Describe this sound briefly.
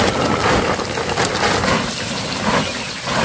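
Water splashing and trickling, with irregular knocks and clatter from work at the pond.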